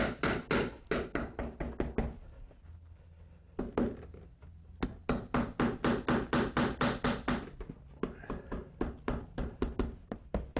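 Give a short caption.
A hammer tapping rapidly on wet, heavy saddle-skirting leather over a saddle tree's bar, working the leather down to fit around the bar.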